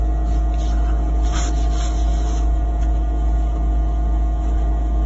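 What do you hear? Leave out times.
Steady low electrical mains hum.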